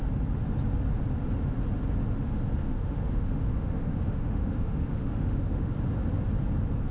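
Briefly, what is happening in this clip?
Steady low rumble of road and engine noise from a vehicle cruising along a highway, with no distinct events.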